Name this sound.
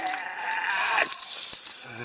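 insects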